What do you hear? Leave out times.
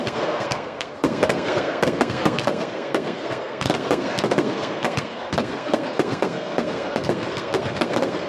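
Aerial fireworks display: shells bursting in rapid succession over a continuous dense crackling of glitter and crackle stars, with only brief lulls.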